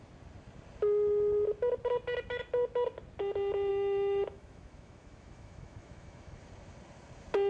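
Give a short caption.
Telephone keypad and line beeps: a beep.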